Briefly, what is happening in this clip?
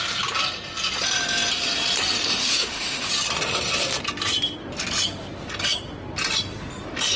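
Hand tools and small metal parts clinking and rattling against an aluminium V8 engine block during assembly.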